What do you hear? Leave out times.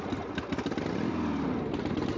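Motorcycle engine running loud just after being started.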